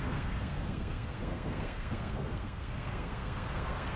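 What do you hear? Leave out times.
Ocean surf breaking and washing over a rocky reef shoreline, mixed with wind buffeting the microphone as a steady low rumble.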